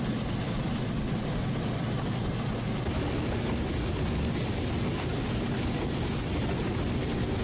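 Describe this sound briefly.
Small engine of a Barbos motorized tow (motor-dog) running steadily as it pulls sleds over snow and ice.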